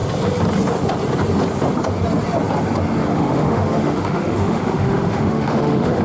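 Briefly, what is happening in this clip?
Small steam saddle-tank locomotive hauling a carriage and a brake van past on the track, its wheels and rolling stock clattering.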